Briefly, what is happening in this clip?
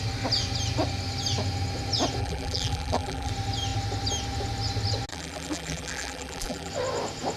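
Buff heavy-breed hens clucking.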